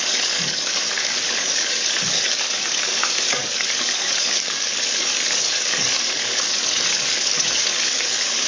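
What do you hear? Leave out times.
Cornmeal-coated small bream and crappie frying in hot grease: a steady sizzle, with a few faint knocks as the fish are flipped in the pan.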